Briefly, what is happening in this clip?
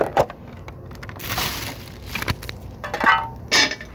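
Foil Pokémon booster-pack wrappers crinkling and crackling in hand, in irregular short bursts.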